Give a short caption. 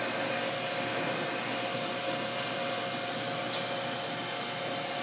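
RevAir reverse hair dryer running, a steady rush of air with a steady hum as the wand sucks a section of wet hair dry.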